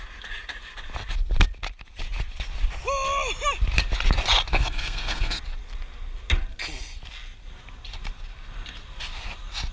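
Wind rushing over the microphone of a camera riding on a spinning playground pole ride, broken by three sharp knocks, the loudest about one and a half seconds in, then near four and six and a half seconds. A voice calls out briefly about three seconds in.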